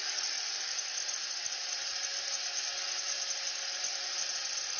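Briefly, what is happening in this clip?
A few knocks.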